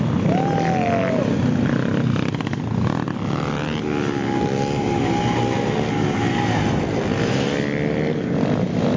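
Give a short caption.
Several small motorcycle engines, Honda Groms and pit bikes, revving up and down over and over as riders pull wheelies, their pitches overlapping and crossing.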